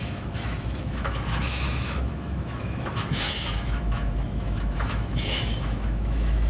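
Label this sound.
breathing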